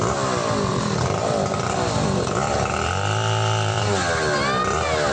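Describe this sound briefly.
Two-stroke chainsaw cutting through the branches of a felled tree, its engine revving up and down again and again.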